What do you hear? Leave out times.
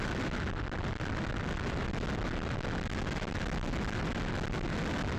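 Steady, loud road and wind noise of a car driving at highway speed, picked up by a dashcam. A faint high tone runs through it.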